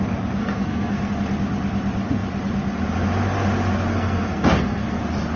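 Engine of a small loaded cargo vehicle running steadily as it pulls away, its low hum growing a little fuller about halfway through. A single sharp knock stands out about three-quarters of the way through.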